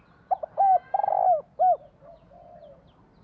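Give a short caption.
Female spotted dove cooing.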